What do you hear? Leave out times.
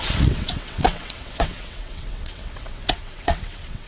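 Fiskars X15 axe chopping into a small stick of wood: four sharp chops in two close pairs, with light scraping and handling of the wood between.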